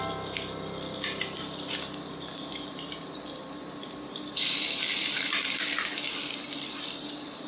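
Chicken wings sizzling as they are dropped piece by piece into hot sesame oil and ginger in a carbon-steel wok, with small clicks of pieces and spatula. The sizzle gets louder about halfway through as more wings go in.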